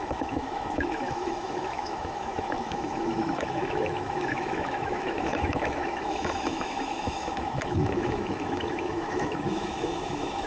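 Muffled underwater ambience of a scuba dive: a steady hum with a diver's regulator breathing, a hiss on two inhalations, and scattered sharp clicks, the loudest about 3.5 and 7.5 seconds in.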